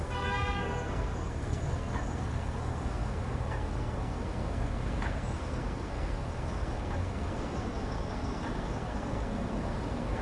Soundscapes > Urban
A recording of a nature park in Kings Cross, London. Day time.
ambience, city, filed, outdoors, park, recording, urban